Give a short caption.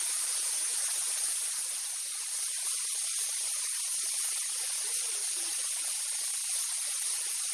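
A narrow waterfall pouring down a rock face and splashing onto the rocks below.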